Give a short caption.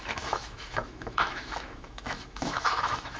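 Small scissors snipping off the ends of double-sided tape strips, a handful of short sharp snips.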